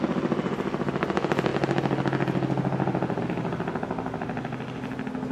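A motor running with a fast, even pulsing beat over a steady low hum. It cuts in suddenly just after the start and eases off a little over the last couple of seconds.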